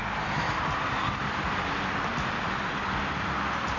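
Steady outdoor background noise, a low even rumble with no distinct event standing out.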